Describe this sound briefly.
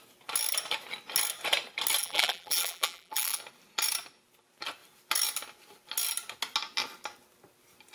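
Small steel toy-crane parts and tools clinking, tapping and clicking as they are handled and fastened together, with nuts and bolts being fitted to a powder-coated pressed-steel plate. The clicks come in irregular runs with short pauses.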